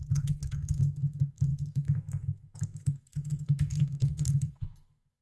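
Typing on a computer keyboard: a quick, irregular run of keystrokes that stops about four and a half seconds in.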